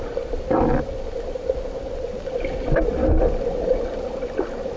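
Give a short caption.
Underwater sound picked up by a camera held below the surface: a steady low hum, with muffled rustling and a few sharp knocks.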